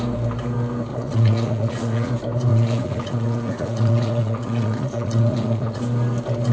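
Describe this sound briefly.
Electrolux Essential Care 11 kg top-loading washing machine agitating a load in soapy water: a steady motor hum with water sloshing, swelling and easing in a steady rhythm with the back-and-forth strokes of the agitator.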